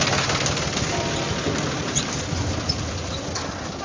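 Tractor's diesel engine running, with a rapid low pulsing that fades slightly over the few seconds. A few faint, brief high chirps.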